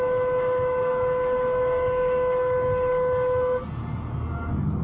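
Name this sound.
car horn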